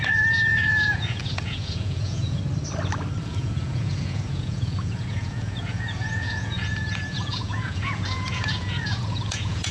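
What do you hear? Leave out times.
A rooster crowing.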